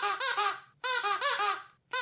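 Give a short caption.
Rubber squeaky dog-toy ball squeezed over and over.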